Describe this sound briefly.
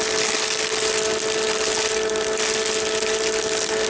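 Rustling, crinkling handling noise as a peacock egg is held and turned by hand over an egg candler, with a few louder scrapes along the way, over a steady electrical hum.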